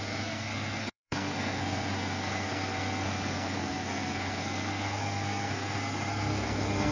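Engines of an Inter Drain chain trencher and a John Deere tractor running steadily together as the trencher cuts a field drainage trench. The sound drops out completely for a moment about a second in.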